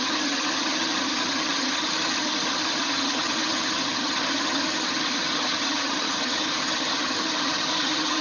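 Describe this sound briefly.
Cordless drill with a small bit running steadily at one pitch, drilling out the burr side of a copper rivet in a stirrup leather.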